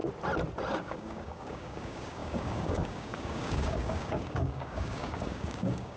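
Wind buffeting the microphone, a dense low rumble with rustling, broken by a few irregular sharp knocks.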